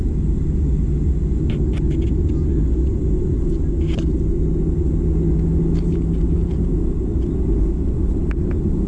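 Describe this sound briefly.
Inside the cabin of a Boeing 737-800: the steady, loud, deep rumble of the engines and airflow, with scattered light clicks and rattles.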